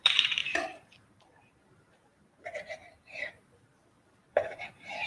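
A few short, breathy vocal sounds from a man without clear words: a louder one just after the start, then two fainter ones later.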